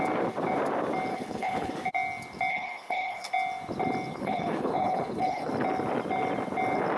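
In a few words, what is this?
train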